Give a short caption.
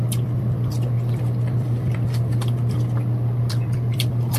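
A person chewing and biting McDonald's French fries, with many small mouth clicks throughout. A steady low hum runs underneath.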